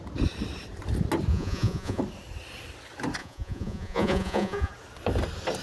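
The rear door of a Chevrolet Suburban is opened by its chrome handle: the latch clicks and the door knocks and rattles as it swings open, with a brief squeak about two thirds of the way in.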